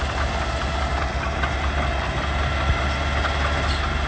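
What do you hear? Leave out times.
Mitsubishi BD2G crawler bulldozer's diesel engine running steadily, with a continuous rapid clatter from its steel tracks.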